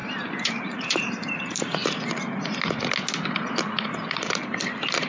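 Irregular light clicks and crinkles of hands handling things close to the microphone, with no steady sound beneath them.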